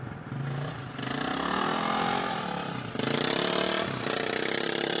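Motorbike engine revving up and down while mustering cattle. It grows louder about three seconds in and cuts back briefly about a second later.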